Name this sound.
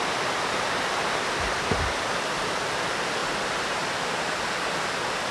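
waterfall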